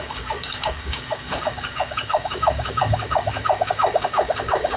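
Small Taolei pneumatic piston engine model running slowly on low air pressure: faint, quick mechanical clicking from its piston and valve, irregular at first and settling into a steady run of about five clicks a second from about halfway in.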